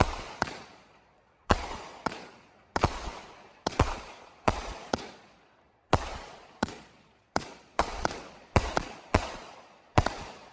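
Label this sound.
firework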